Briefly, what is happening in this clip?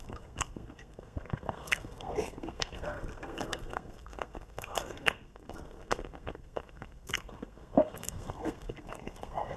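A person chewing and biting food, with wet mouth sounds and many short clicks and smacks throughout.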